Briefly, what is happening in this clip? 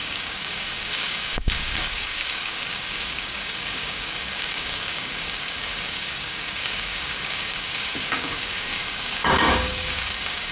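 Meatballs and sliced vegetables sizzling steadily in a hot frying pan.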